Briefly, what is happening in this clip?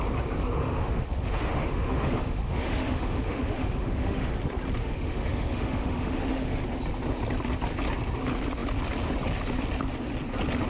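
Wind rushing over the camera microphone and tyres rumbling over a dirt trail as a Chromag Taival hardtail mountain bike is ridden at speed, with a few brief knocks from bumps.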